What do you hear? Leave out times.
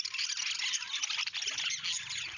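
A flock of budgerigars chattering: a dense, continuous mix of high warbles, chirps and squawks.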